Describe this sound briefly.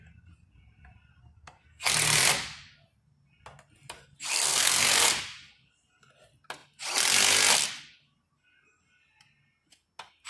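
Cordless impact driver turning the bolts of a bearing puller on a shaker box.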